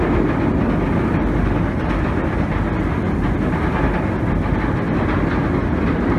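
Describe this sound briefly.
Amusement-ride train running along its rails: a steady rumble of wheels on track.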